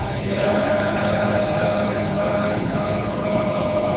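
Chanting voices holding one long note that wavers slightly in pitch, over a steady low drone.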